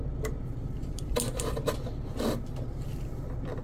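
A handful of light clicks and taps from small metal hardware being handled as a drive coupler is fitted onto a shaft, the loudest about one and a half seconds in, over a low steady hum.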